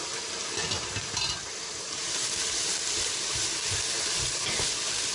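Sliced bell pepper strips sizzling in hot oil in a stainless steel pot, with a few knocks in the first second and a half as they are tipped in from a plate. The sizzle gets louder about two seconds in as a wooden spoon stirs them through.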